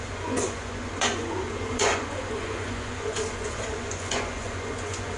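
Wooden spatula stirring rice in an aluminium kadai: faint scraping with a handful of irregular knocks of the spatula against the pan, over a steady low hum.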